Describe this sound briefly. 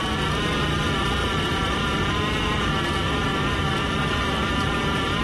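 Steady faint background hum and whine: several high tones that waver slightly in pitch over a low drone, with no pauses.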